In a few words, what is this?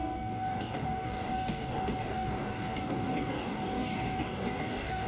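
train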